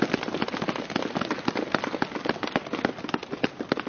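Audience applauding, the individual claps of a modest crowd distinct, thinning out near the end.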